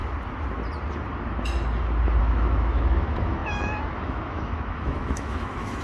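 Calico cat giving one short, soft meow about three and a half seconds in, over a steady low background rumble.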